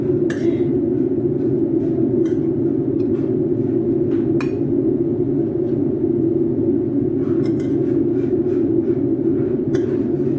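Metal ladle scraping and clinking against a white wok and bowl as stir-fried broccoli and mushrooms are scooped out, a scattered series of knocks with the sharpest about four and a half seconds in. A steady low hum runs underneath.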